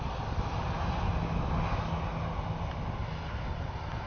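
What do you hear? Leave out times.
Jet engines of a Jet2 Boeing 737-800 running loud and steady as it passes close by on the ground.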